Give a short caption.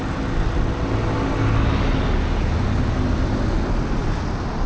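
Steady road and traffic noise of a car driving through city streets.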